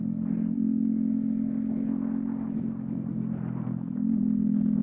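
Yamaha XSR155's 155 cc single-cylinder four-stroke engine running through a DIY exhaust while riding. Its note climbs in pitch right at the start, holds steady, then climbs again and gets louder about four seconds in, as the throttle is opened.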